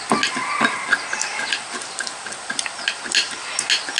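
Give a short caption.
Sharp clicks and clinks of chopsticks, metal tongs and a knife against a ceramic plate, in scattered groups.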